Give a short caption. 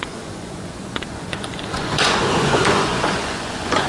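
Sharp clicks of a glass patio door's handle and latch as the door is worked open.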